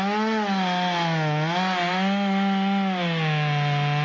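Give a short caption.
Stihl 023 two-stroke chainsaw at full throttle, sawing through a thick log. Its pitch sags and recovers several times as the bar loads in the cut.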